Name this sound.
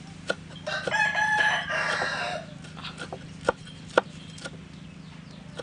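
chopping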